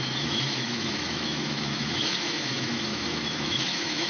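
Two brushless motors on a test rig running steadily, driving 3D-printed PETG dual helical gears through a 5:1 reduction.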